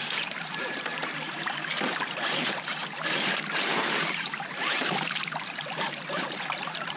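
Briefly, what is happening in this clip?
Shallow rocky creek running steadily right at the microphone.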